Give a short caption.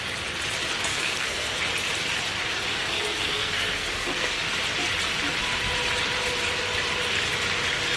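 Food sizzling in hot oil in a pan.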